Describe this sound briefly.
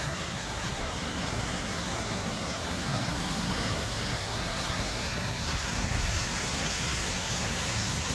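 Ocean surf breaking on a beach, a steady wash of noise.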